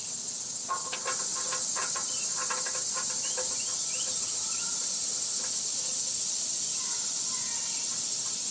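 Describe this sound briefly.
Scattered light metallic clinks and taps as the oil drain plug is threaded back into the oil pan and snugged down by hand, over a steady high-pitched buzz.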